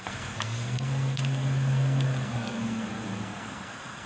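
A motor vehicle passing by: a low engine hum that swells up about half a second in, holds for a couple of seconds and fades away near the end, with a few light clicks early in the rise.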